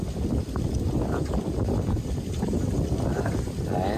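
Wind buffeting the microphone: a low, uneven noise.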